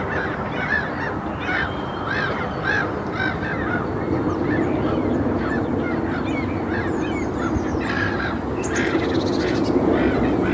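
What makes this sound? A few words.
birds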